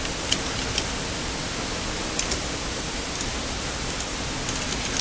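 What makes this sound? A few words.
keyboard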